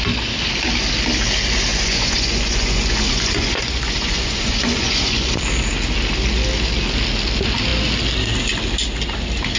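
Hot oil sizzling steadily in deep-frying, with scattered sharp crackles and pops that come more often near the end.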